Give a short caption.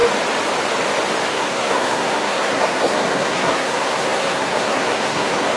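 Steady rush of a large waterfall pouring over rock, heard close to its base. A few brief faint calls rise over the water now and then.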